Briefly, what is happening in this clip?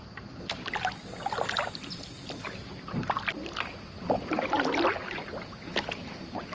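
A small paddle craft being paddled.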